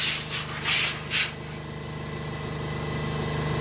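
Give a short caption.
Fast, repeated scraping and rubbing strokes of a hand tool worked over the plastic chassis of a stripped laptop base.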